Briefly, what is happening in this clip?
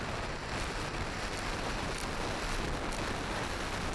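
Wind buffeting the microphone of a moving Vespa GTS scooter, with the scooter's engine running steadily underneath.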